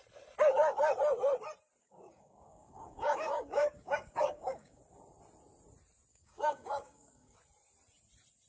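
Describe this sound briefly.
White Jindo dog barking in four bouts: a single bark, two quick runs of several barks each, and a closing pair.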